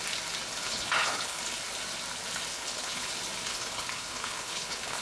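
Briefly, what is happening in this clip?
Chicken karahi sizzling steadily in its oil in the karahi pan, a constant crackling hiss.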